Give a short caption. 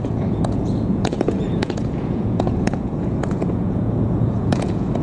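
Baseballs smacking into leather gloves as several players play catch: many sharp pops at uneven intervals, sometimes two or three close together.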